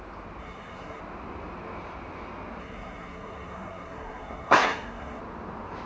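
One sharp knock about four and a half seconds in, dying away quickly, over a steady low background hum.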